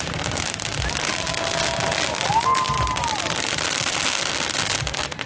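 Dense, rapid crackling of pyrotechnic spark fountains, fading out near the end.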